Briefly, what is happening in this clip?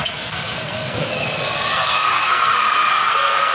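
Basketball game in play: the ball bouncing on the court.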